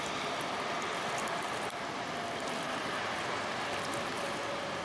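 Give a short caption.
Passing inland motor tanker's engine humming faintly as a steady tone that sinks slightly in pitch, under a constant rush of river water and wind. A few small clicks are scattered through it.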